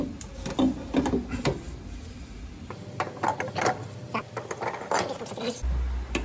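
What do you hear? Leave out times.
Irregular metallic clinks, taps and knocks of hand tools and engine parts being handled during truck engine assembly.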